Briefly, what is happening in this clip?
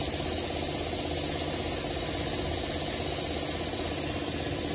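Vertical wheel-hub cutting CNC lathe running steadily as it spins a car wheel under its cutting tool, a constant machine hum with a few fixed tones and a hiss.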